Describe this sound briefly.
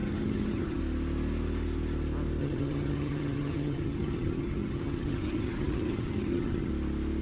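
ATV engine running at a steady, even speed under way on a dirt trail, with little change in pitch.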